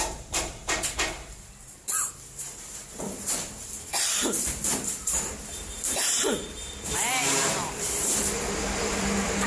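Coughs, sharp separate bursts a few seconds apart, then a person laughing near the end.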